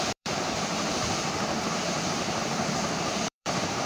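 A steady hiss of background noise with no speech in it. It cuts out abruptly to dead silence twice, for a moment just after the start and again near the end.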